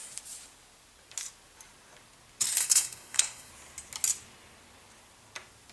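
Thin plastic model-kit pieces and a plastic glue bottle being handled and set down on a cutting mat: a few light clicks and rustles, the loudest cluster about two and a half seconds in and a last single click near the end.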